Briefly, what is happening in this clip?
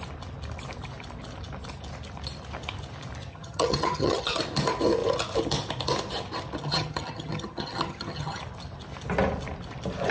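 Wooden spoon stirring a pot of thick lentil soup.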